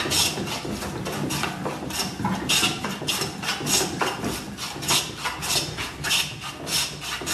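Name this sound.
hand plane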